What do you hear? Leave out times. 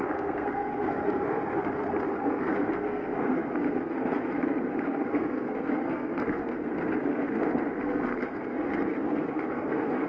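Steady rushing road and wind noise of a bicycle ride picked up by a bike-mounted camera.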